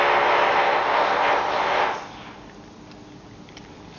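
A machine running with a steady whir and a hum of several tones, which dies away about two seconds in.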